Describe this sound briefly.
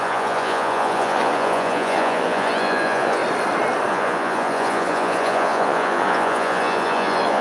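Steady lapping and rippling of open water.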